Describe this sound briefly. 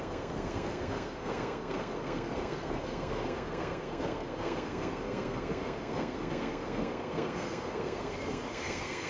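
Inside a New York City subway car (R62A, 1 train) running through a tunnel: a steady loud rumble and clatter of wheels on rail.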